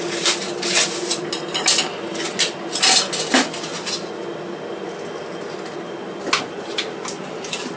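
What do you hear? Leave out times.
Foil butter wrapper crinkling and a knife cutting butter.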